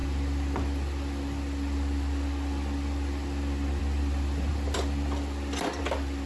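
A few sharp metal clicks and taps as a horseshoe is handled against a horse's hoof resting on a hoof stand, the loudest about five and a half seconds in, over a steady low hum.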